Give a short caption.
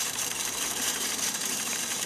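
Märklin 4122 toy vertical live steam engine running steadily, its flywheel driving an Arnold tin blacksmith drive model: a fast, even mechanical clatter of rapid repeated strokes.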